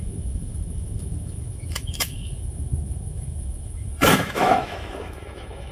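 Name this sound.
crack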